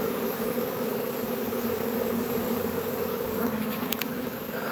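Steady hum of a honeybee swarm as the bees march in over the ramp and into the hive box.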